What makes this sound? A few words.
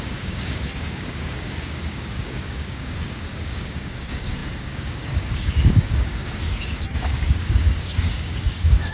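bird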